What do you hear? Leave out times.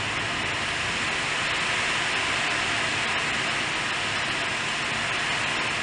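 Heavy rain pouring steadily in a severe thunderstorm, an even dense hiss.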